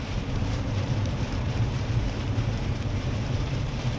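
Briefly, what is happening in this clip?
Heavy rain falling on a moving Mercedes-Benz C-Class and its tyres running on the flooded road, heard from inside the cabin. It is a steady hiss over a low rumble, with faint ticks of drops on the windscreen.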